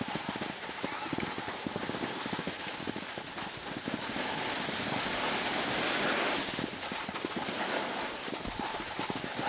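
Steady crackling scrape of skiing over hard-packed snow, with wind rushing on the microphone, a little louder about midway.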